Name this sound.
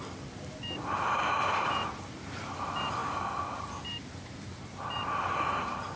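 breathing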